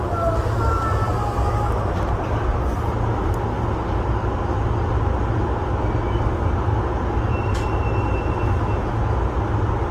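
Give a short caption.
Electric commuter train running at speed, heard from inside the front car: a steady rumble of wheels on rail.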